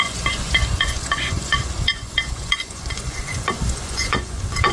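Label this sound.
spoon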